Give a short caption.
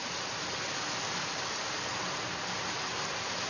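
Water from a broken underground water main jetting up out of a hole in the street and falling back as spray: a steady rushing hiss.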